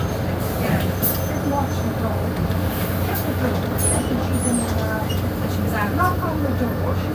Soundscapes > Urban
Recorded on an iPhone SE. Stop announcements, local ladies chatting and laughing, engine noise, bus squeaking, beeping.